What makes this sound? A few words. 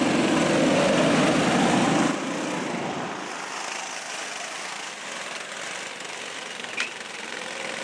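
go-kart engine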